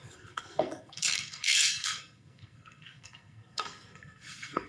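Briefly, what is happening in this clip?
Several cats eating dry snacks from bowls and plates on a tiled floor: irregular crunching and chewing, with bowls and plates clattering and scraping on the tiles.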